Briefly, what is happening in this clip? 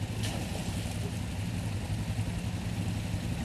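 Four-wheel ATV engine running steadily at a low idle as it is eased over rocks.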